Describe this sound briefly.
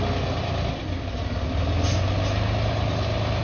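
Heavy diesel earthmoving engine running steadily.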